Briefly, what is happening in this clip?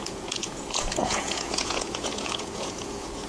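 Clear plastic parts bags from a gasket kit crinkling as they are handled and opened, in irregular crackles.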